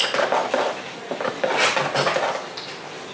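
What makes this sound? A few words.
palette knife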